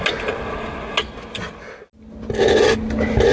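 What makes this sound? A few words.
carving chisel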